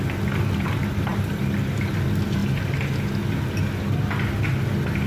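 Beaten eggs with milk poured from a glass bowl into a frying pan of hot melted butter, with faint scattered crackles over a steady low hum.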